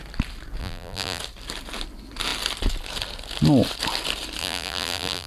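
Grey plastic courier mailer bags crinkling and rustling as they are handled and pulled open, with a few sharp crackles.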